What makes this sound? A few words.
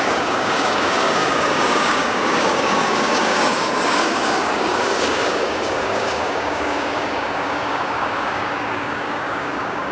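jet airliner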